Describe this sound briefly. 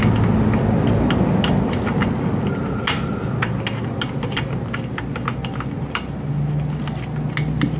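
Scattered light clicks and ticks from a clear plastic water bottle held under a scooter engine's drain as the flushing oil drains into it.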